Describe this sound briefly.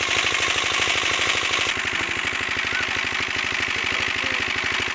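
Diesel engine of a shallow-machine irrigation pump running steadily, with water gushing from the outlet pipe into a concrete tank.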